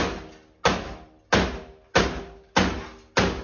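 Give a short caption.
Hammer blows on a 1988 GE CRT television.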